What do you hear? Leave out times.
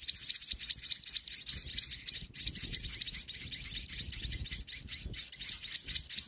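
Munia nestlings begging in the nest as a parent feeds them.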